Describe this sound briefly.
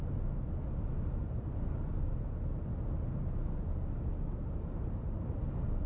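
Steady low drone inside the cab of a Mercedes Actros truck cruising on a motorway: engine and tyre-on-road noise.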